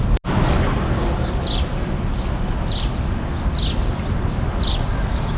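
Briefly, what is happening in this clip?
A bird calling over and over.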